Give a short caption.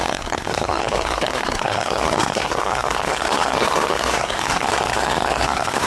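Rain falling on a tent's fabric fly, heard from inside the tent.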